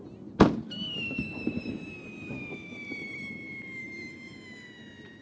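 A firework mortar fires with a sharp bang about half a second in, then the No. 5 shell's whistle sounds as it climbs: one long clear whistle sliding slowly down in pitch, cut off at the very end by the loud bang of the shell bursting.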